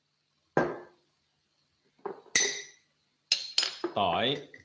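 Glass bottles and jars handled on a kitchen counter: a single clink about a second in, then a cluster of sharp knocks and clinks from about two seconds on, with a brief squeak near the end.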